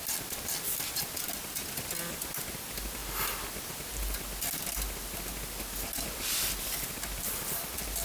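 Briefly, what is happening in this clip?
Royal manual typewriter's typebars and keys clicking and knocking lightly at irregular moments as a cat paws at them, with soft brushing in between.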